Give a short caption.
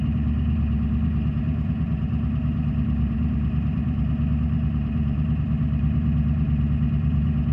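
Ford E350's 7.3 L Power Stroke V8 turbo-diesel, fitted with a Holset HX50 turbo and dual 5-inch exhaust, idling steadily at the tailpipes.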